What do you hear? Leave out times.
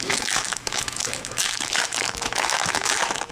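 Foil wrapper of a baseball card pack being torn open and crumpled by hand.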